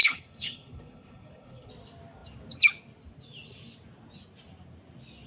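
Birds chirping: loud, high chirps that sweep sharply downward, two near the start and one about halfway through, over fainter scattered chirps.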